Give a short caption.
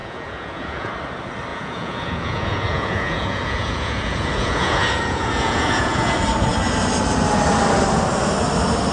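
Delta Airbus A319-114 with CFM56 jet engines passing low overhead on landing approach.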